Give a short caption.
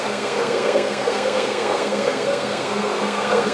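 Onboard sound of a Seibu 2000 series electric train: a steady hum and rumble inside the car.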